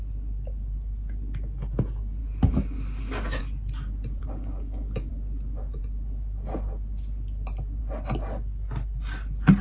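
Scattered small clicks and taps of tableware: a soy sauce dispenser being handled, then chopsticks working in a ceramic bowl, with louder taps about three and a half seconds in and about nine and a half seconds in.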